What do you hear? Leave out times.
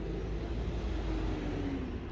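Street traffic in a jam.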